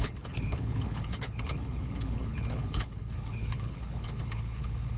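Fire engine's diesel engine running steadily, heard from inside the cab. Sharp knocks and rattles come through as the truck travels over a rough dirt track.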